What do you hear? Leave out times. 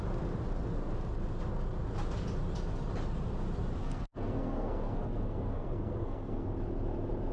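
The C-47's twin Pratt & Whitney R-1830 radial piston engines run with a loud, steady drone, heard from inside the cabin during the takeoff run.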